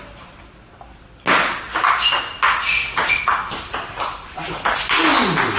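Table tennis rally: the ping-pong ball clicks sharply and irregularly off the bats and the table, starting about a second in. Near the end there is a short falling tone.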